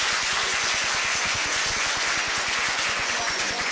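Audience applauding: a dense clatter of many hands clapping that dies away near the end.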